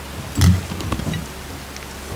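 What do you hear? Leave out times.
Light clicks and knocks of small metal parts being handled and fitted as a cast iron coin bank is put back together.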